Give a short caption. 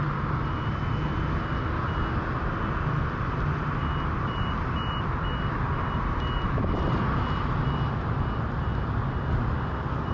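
Steady outdoor traffic rumble and wind on the microphone, with a vehicle reversing alarm beeping at an even pace.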